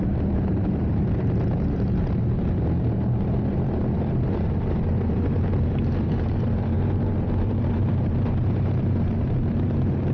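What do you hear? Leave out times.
Motorcycle engine running at a steady speed while cruising, with wind noise over the rider's microphone.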